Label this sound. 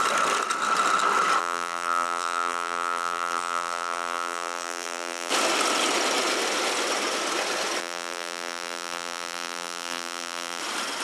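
model steam locomotive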